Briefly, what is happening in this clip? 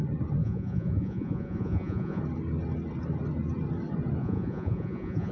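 Inside a moving car: a steady low drone of engine and tyres on the road.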